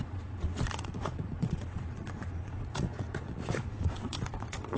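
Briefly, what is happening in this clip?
Cardboard box being opened by hand, with the tape slit and the flap tugged and scraped, giving scattered irregular clicks and scratches over a faint steady low hum.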